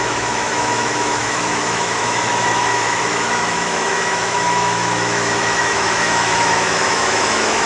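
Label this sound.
machine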